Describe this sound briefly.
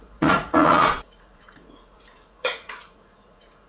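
Knife clicking and scraping against light aluminium-foil pie tins as puff pastry is trimmed around their rims, with the tins knocking on the bench.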